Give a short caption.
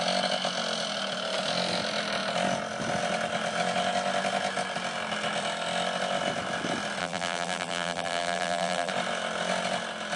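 Yamaha TY80 trials motorcycle's small two-stroke single-cylinder engine running as the bike is ridden slowly. The engine pitch rises and falls a little with the throttle.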